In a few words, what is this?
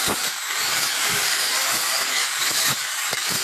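angle grinder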